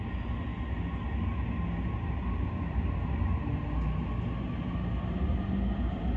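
Inside an E231-series electric train pulling away from a station: a steady low rumble of the running gear with a faint motor whine from the VVVF inverter and traction motors, which begins to climb in pitch near the end as the train gathers speed.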